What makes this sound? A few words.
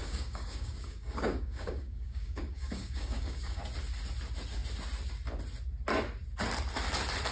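plastic packaging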